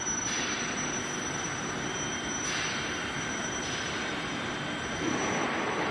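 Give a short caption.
Steel-bar induction hardening and tempering line running: a steady, loud machinery roar with a thin, high-pitched steady tone held throughout.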